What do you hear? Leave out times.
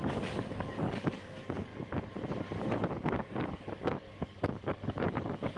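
Electric suburban train heard from inside the carriage: a steady hum with a slowly rising whine as it gathers speed.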